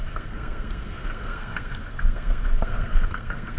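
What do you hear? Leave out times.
Wind buffeting the microphone over the running noise of a sportfishing boat at sea: a steady low rumble with a steady mid-pitched hum, and a few sharp clicks.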